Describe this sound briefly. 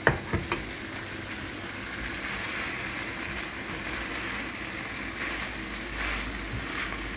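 Spaghetti and bolognese sauce frying in a non-stick pan, sizzling steadily, with irregular scrapes and taps of a spatula against the pan as the pasta is tossed.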